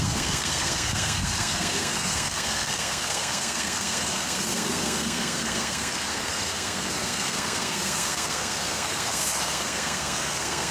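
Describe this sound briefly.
A steady rushing noise.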